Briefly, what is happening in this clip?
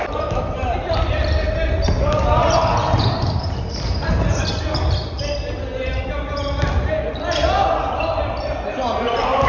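Live sound of a basketball game on a hardwood gym court: players shouting and calling to each other, with the ball bouncing on the floor, echoing in the large hall.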